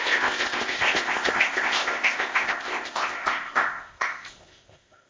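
Theatre audience applauding, the clapping thinning out and dying away about four seconds in.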